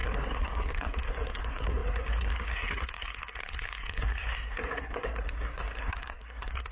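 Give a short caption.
Wind rumbling on the camera's microphone and a cyclocross bike rattling and clattering as it is ridden fast over bumpy grass, with many small knocks throughout.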